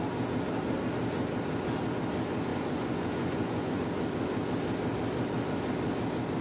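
Loud, steady machinery noise in a container ship's engine room: an even, unbroken din with no single event standing out.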